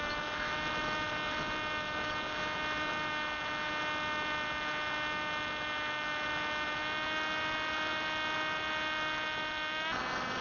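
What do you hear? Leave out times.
Electric motor and propeller of a Popwing FPV flying wing, heard through its onboard camera.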